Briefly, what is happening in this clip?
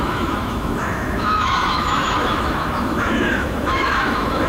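Geese honking.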